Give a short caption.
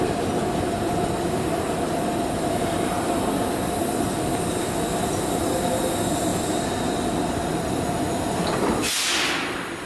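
Vintage subway cars at the platform, their equipment giving a steady tone under the train noise, with two loud bursts of air hissing.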